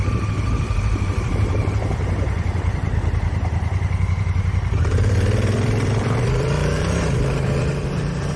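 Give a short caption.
2018 Honda Africa Twin's 998 cc parallel-twin engine running under way. Its pitch holds fairly steady through most of the stretch.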